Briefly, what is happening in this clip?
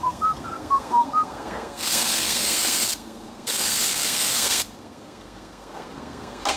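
A person whistles a short tune of about ten quick notes.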